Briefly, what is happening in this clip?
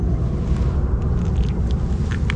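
Steady low wind rumble on the microphone.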